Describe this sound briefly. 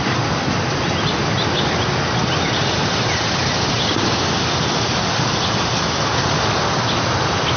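A horse's hoofbeats, muffled on sand arena footing, over steady outdoor background noise.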